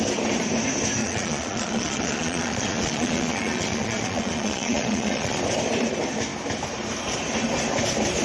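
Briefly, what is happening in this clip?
LHB passenger coaches rolling past close by: a steady rumble of steel wheels on rail, with a run of repeated clicks as the bogies pass over the rail joints.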